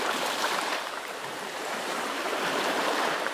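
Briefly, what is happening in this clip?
Small Black Sea waves washing onto a shallow sandy beach.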